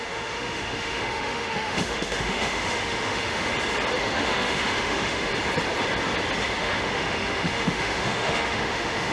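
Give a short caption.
Ride noise of an Indian Railways passenger train heard from on board: a steady rumble of wheels on rails with frequent clacks over the rail joints.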